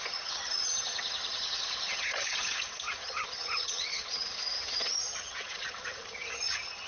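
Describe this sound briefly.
Birds calling: scattered short high chirps.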